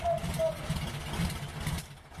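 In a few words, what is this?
car engine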